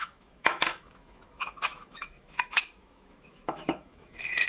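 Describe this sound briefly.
Rusty metal parts of an antique hand coffee grinder handled during disassembly: the hopper, burr housing and threaded shaft clink, rub and knock against each other and the wooden bench.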